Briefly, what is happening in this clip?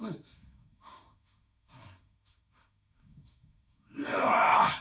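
A man breathing hard and groaning with effort while doing push-up exercises: short, scattered breaths and grunts.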